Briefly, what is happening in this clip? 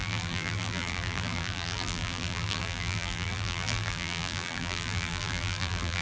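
Light rain pattering steadily, with many small scattered drip ticks. Faint high chirps repeat quietly in the background.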